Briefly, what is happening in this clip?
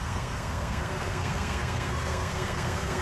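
Steady machine noise: a low rumble with an even hiss above it, unchanging throughout.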